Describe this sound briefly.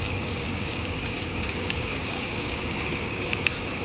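Vegetables and noodles sizzling steadily in a hot iron wok, with an occasional single knock.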